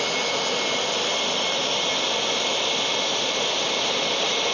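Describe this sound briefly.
Dassault Mirage fighter's turbojet running at taxi power: a loud, steady jet noise with a high whine.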